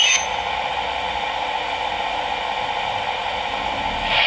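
Steady steam hiss from the sound decoder of an HO-scale model RENFE 'Mikado' 141-2109 steam locomotive, through its small onboard speaker, with a short high tone at the start. The hiss grows louder near the end.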